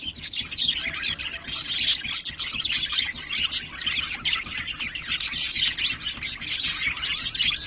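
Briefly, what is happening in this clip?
A flock of budgerigars chirping and chattering nonstop, many birds calling over one another.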